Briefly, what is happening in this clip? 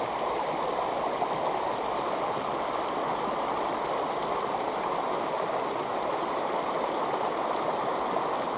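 Steady rushing of river water pouring and splashing over a low rocky step right below the microphone.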